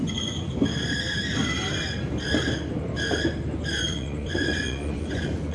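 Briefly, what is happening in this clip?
Passenger train rolling slowly into a station: a low rumble of wheels on the track, with a high-pitched squeal from the running gear that comes and goes in short repeated pulses, as it does when a train brakes on arrival.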